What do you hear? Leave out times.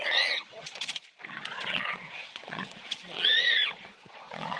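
Small wild hog squealing while catch dogs hold it, in distress.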